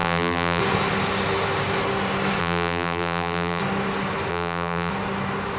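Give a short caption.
DB class 171 electric locomotive running past at close range: steady running noise with a low hum and a higher steady tone.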